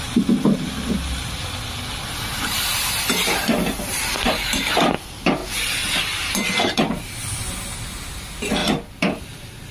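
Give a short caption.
Flat metal spatula scraping and knocking against a metal kadai as masala-coated cauliflower pieces are stirred and tossed, in irregular strokes, with frying sizzle underneath.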